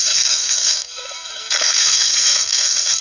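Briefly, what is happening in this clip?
Electric arc welding on steel rebar and pipe in three runs.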